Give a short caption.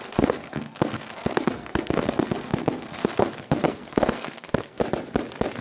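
Aerial fireworks bursting in rapid, continuous succession.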